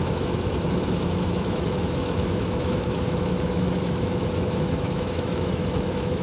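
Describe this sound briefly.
Kubota DC-105X rice combine harvester's diesel engine running steadily under load as it cuts lodged rice, a constant drone with a steady hum.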